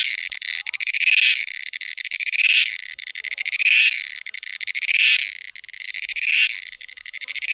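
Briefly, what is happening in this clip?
Cicada calling.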